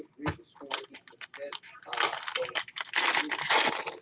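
Foil wrapper of a baseball card pack being torn open and crinkled by hand: a few light clicks and rustles at first, then dense crackling of the foil from about two seconds in, loudest near the end.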